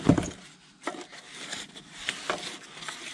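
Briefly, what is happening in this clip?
Hand tools clinking and scraping on the steel track-tensioner fitting of a John Deere 450J dozer as it is loosened to let the track tension off. Scattered light clicks throughout.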